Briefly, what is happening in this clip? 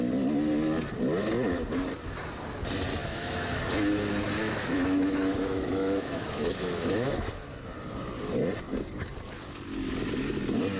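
Yamaha 250 two-stroke dirt bike engine under hard riding, its pitch climbing and dropping again and again as the rider accelerates, shifts and chops the throttle, heard close from the rider's helmet camera.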